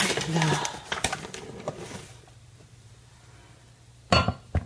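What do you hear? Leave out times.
A cup scooping flour out of a large flour bag.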